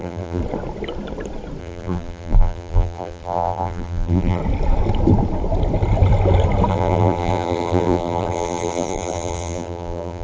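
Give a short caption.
A scuba diver breathing underwater.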